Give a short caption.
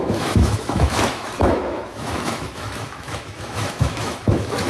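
Loud rustling handling noise with several dull knocks, starting abruptly.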